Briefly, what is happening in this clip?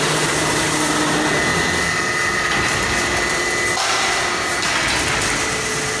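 Automatic plastic-film winder running: a steady motor hum and whine.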